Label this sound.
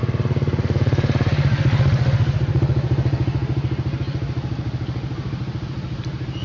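vehicle engine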